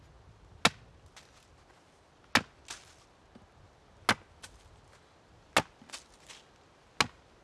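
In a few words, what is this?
wood chopping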